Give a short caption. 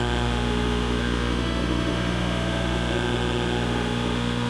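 A steady, unchanging buzzing hum with many evenly spaced overtones over a hiss, starting a moment after a brief silence.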